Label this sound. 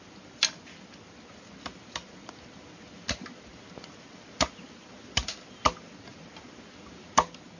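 chopping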